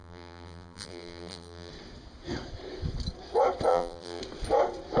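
A dog making short breathy sounds in quick bursts, about four of them in the second half, over footsteps on a path.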